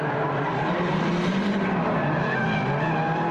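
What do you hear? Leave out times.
Two Nissan S13 drift cars sliding in tandem, their engines revving up and falling back again and again as they are throttled through the slides, with bursts of tyre squeal and skid noise.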